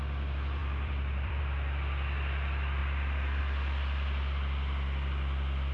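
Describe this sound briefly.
Diesel engine of a semi-truck hauling a tanker trailer, labouring slowly up a steep climb close alongside.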